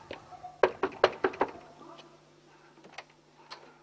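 Knocking on a wooden door: a quick run of about five loud knocks about a second in, then a couple of lighter knocks later.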